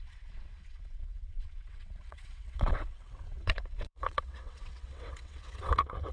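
Steady low rumble of wind and sea around an outrigger fishing boat, with a few sharp knocks and clatters from handling on the boat about two and a half and three and a half seconds in, and again near the end.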